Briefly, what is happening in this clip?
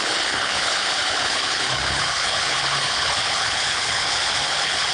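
Electric drill running steadily as its bit bores down through a stack of paperback books, chewing the paper into shreds.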